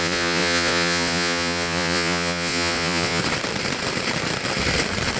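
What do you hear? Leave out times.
Ground fountain fireworks spraying sparks: a steady loud hiss.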